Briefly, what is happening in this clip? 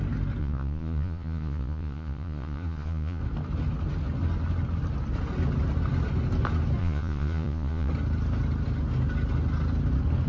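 A motor vehicle's engine running with a heavy low rumble.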